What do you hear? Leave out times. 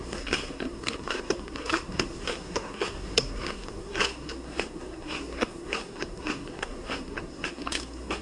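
Close-up chewing of a battered onion ring dipped in nacho cheese.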